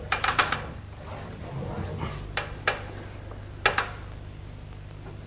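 Small hard objects clicking and tapping: a quick run of four clicks under a second in, a soft scrape around two seconds, then three more single clicks.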